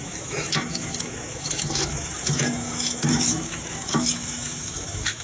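Shrimp sizzling on a hot grill grate as metal tongs turn them, with several sharp clicks of the tongs against the grate.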